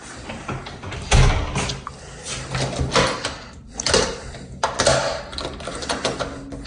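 Irregular knocks, clicks and clatters, a dozen or so spread unevenly, the sharpest a little past four and a half seconds in.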